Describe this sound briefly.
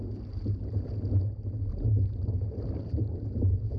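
A paddled kayak moving through choppy water: water splashing along the hull and paddle blades dipping with uneven strokes, under heavy wind rumble on the microphone.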